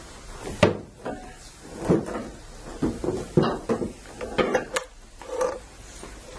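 Irregular knocks, bumps and clatter of wooden chairs being moved and people settling in a small room, with a sharp knock about half a second in.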